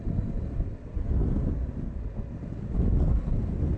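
Motorcycle under way at road speed: wind buffeting the microphone in uneven gusts over the low rumble of the bike, swelling louder twice.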